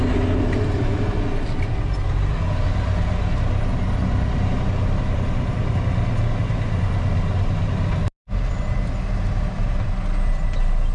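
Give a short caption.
Dump truck engine running, heard from inside the cab as a steady low hum.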